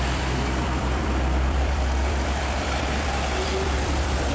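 Heavy trucks passing close by on a highway: a deep, steady engine drone under a thick wash of tyre and road noise.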